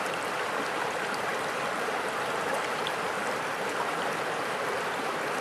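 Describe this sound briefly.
River water flowing in a steady rush over a rippled, shallow bed, with a few small splashes and gurgles.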